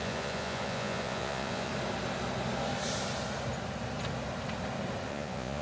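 Diesel engines of JCB backhoe loaders running steadily as the machines work. There is a brief hiss about three seconds in.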